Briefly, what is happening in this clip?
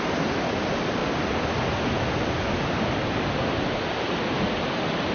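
Waterfall: a loud, steady rush of falling water, even and unbroken throughout.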